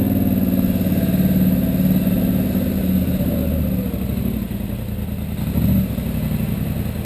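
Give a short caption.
ATV engine running at low speed and idling, with a steady low hum.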